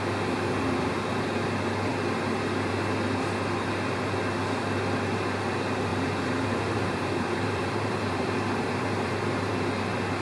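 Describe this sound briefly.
Steady hum and whir of running machinery, unchanging throughout, with a strong low hum beneath.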